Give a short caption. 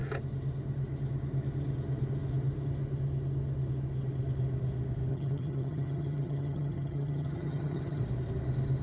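Vehicle engine running steadily under way, a constant low drone heard from inside the cab.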